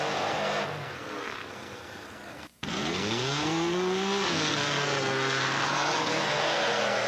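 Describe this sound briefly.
Hill-climb vehicle engine running hard under load as it climbs a steep hill.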